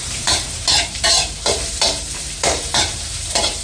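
Metal spatula scraping and knocking against a wide metal wok, about two strokes a second, as chopped lemongrass, shallots, chillies and lime leaves are dry-roasted and tossed. Some strokes ring briefly off the wok.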